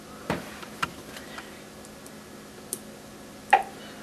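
A handful of light, separate clicks and taps, about five spread out, the last one the loudest. They come from the plastic embroidery hoop being handled and from presses on the embroidery machine's touchscreen.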